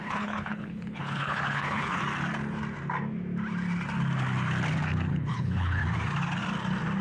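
Toy RC 4x4 rock crawler driving: the whine of its electric motors and gears dips and rises in pitch with the throttle, over the scrape and rattle of its tyres on gravel and concrete.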